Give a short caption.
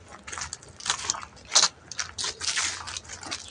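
Footsteps crunching through dry fallen leaves on a path, in quick irregular crackles.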